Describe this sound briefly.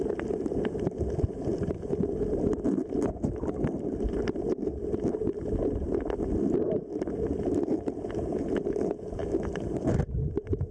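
Muffled underwater noise as picked up by a camera in a waterproof housing: a steady low rumble with water gurgling and knocking against the housing, with a few brief dips.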